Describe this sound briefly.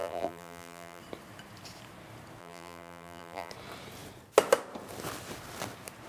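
Hard plastic clicks and knocks from the lid of a KitchenAid hand-blender chopper bowl: a few as it is lifted off, a quiet stretch.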